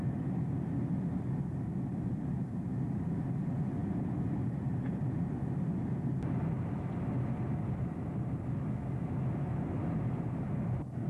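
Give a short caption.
Steady low drone of jet engines and rushing air inside an airliner cabin, with a few faint knocks.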